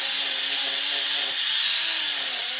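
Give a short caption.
Electric random-orbit sander running against wood.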